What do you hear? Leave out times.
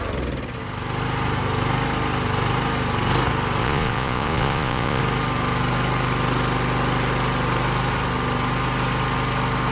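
A 20 hp Kohler Command lawnmower engine running on a go-kart.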